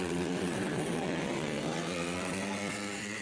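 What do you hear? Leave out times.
Engines of standard underbone-class ('bebek') race motorcycles running on a dirt grasstrack, their revs rising and falling steadily as the bikes ride the track.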